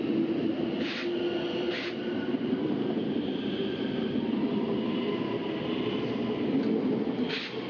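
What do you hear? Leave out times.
Two coupled Z 50000 (Francilien) electric multiple units pulling away: the traction motor whine slowly rises in pitch as the train accelerates past, with a few sharp clicks.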